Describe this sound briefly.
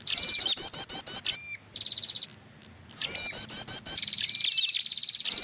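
Bird-lure recording of the prenjak kepala merah, a small songbird, giving fast, high chattering trills in repeated phrases over a steady high-pitched tone. The track cuts off abruptly and restarts several times, leaving short gaps.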